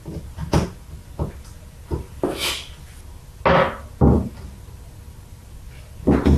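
Stainless steel luggage rack being set down and positioned on a C3 Corvette's fiberglass rear deck: a few light clicks and a brief scrape, then two sharp knocks about half a second apart, and two more close together near the end.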